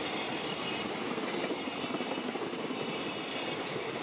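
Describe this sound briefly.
Container flatcars of a long freight train rolling past, their wheels clacking over the rail joints in a steady pulsing rhythm.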